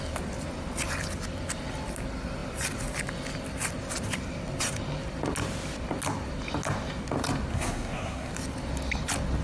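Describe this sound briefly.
Green slime with chocolate sprinkles mixed in being kneaded and squeezed by hand, giving irregular sharp clicks and pops.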